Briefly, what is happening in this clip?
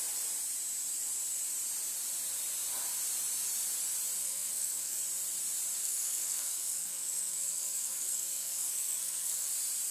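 Yard Force compact pressure washer spraying a high-pressure water jet.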